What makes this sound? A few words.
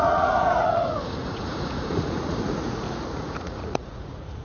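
voice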